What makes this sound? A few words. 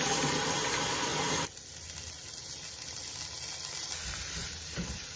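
frying pan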